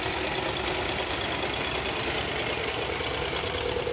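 John Deere two-cylinder tractor engine running steadily at low speed as the tractor drives slowly past close by.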